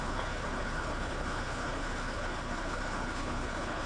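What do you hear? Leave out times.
Mercedes-Benz Citaro C2 G articulated bus running, a steady engine hum and rumble.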